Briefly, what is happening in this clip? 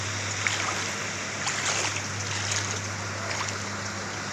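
Steady outdoor background noise with a constant low hum and a few faint clicks.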